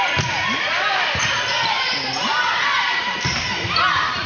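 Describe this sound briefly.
Volleyballs being hit and thudding on the court floor, repeated irregularly, mixed with players' shouts and calls, echoing in a large sports hall.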